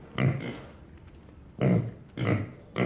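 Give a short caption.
Young domestic pigs grunting: a string of short, separate grunts at irregular intervals, sometimes two in quick succession.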